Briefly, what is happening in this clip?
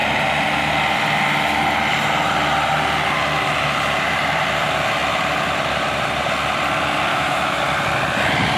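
Two diesel tractor engines, a Massey Ferguson 375 and a Belarus 510 hitched ahead of it, running steadily under heavy load as they pull a loaded sugarcane trolley.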